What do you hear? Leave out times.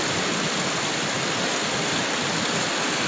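Heavy rain falling steadily on roofs and a wet street, with water pouring off the roof edge.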